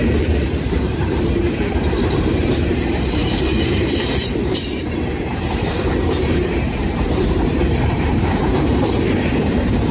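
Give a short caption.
Freight train of boxcars and lumber-loaded centerbeam flatcars rolling past close by: a steady rumble and clatter of steel wheels on the rails.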